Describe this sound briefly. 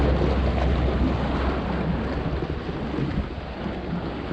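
Sea surf surging and washing through channels between coastal rocks, with wind buffeting the microphone in a steady low rumble.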